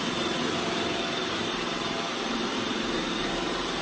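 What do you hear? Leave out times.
iRobot Roomba i7+ robot vacuum running on a hard floor: a steady whir of its suction motor and brushes, shifting in tone a few times as it drives.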